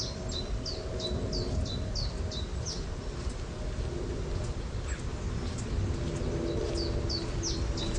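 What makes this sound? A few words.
bird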